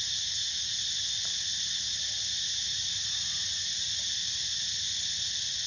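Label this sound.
insects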